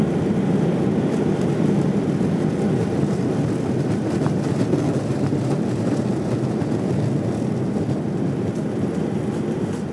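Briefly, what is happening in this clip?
Cabin noise of an Airbus A320-200 on its landing rollout, heard from a window seat over the wing: a steady low rumble of engines and wheels on the runway that eases slightly as the jet slows.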